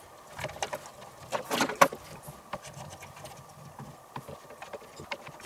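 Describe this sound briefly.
Scattered clicks, taps and short rattles of hard plastic and metal parts being handled, as an ASUS ROG Strix LC 360 AIO water cooler's pump head is set onto the CPU and fastened down, over a faint steady hum.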